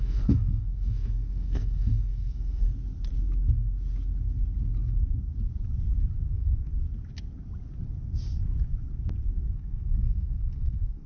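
Steady low rumble aboard a bass boat on open water, with a few faint clicks in the second half.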